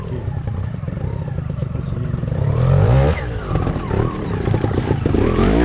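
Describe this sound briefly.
Trials motorcycle engine revving in bursts as the bike is ridden up over boulders in a stream bed.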